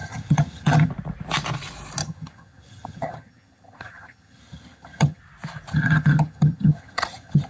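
Handling noise from a Sanyo M-GR62 portable cassette player's plastic case: irregular clicks, knocks and scrapes as it is turned in the hand and its switches and keys are worked, with the sharpest knocks at the very start and about half a second in.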